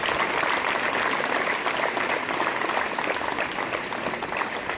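Outdoor crowd applauding, many hands clapping at once, the applause slowly dying away towards the end.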